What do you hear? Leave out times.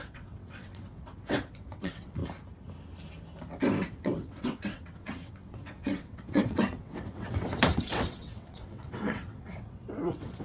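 Miniature dachshund growling and whining in many short, irregular bursts.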